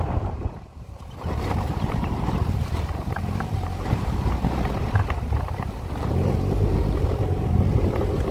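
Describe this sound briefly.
Wind buffeting the microphone over the rumble of a moving vehicle on the road, rising and falling unevenly.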